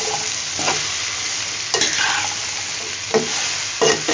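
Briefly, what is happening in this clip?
Cut taro stolons sizzling in hot oil in a wok.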